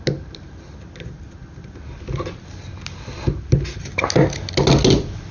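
Hand crimping tool crimping a terminal pin onto a wire: faint handling clicks, then a cluster of sharp metal clicks and clacks about four to five seconds in as the tool's jaws are worked.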